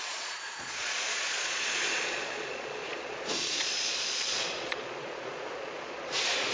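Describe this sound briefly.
Lagun 3516 CNC vertical machining center running.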